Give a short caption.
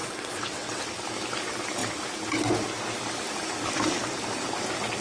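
Chicken pieces frying in hot oil in a kadhai, a steady bubbling sizzle. A few sharp knocks of the stirring spoon against the pan come through, about five in all.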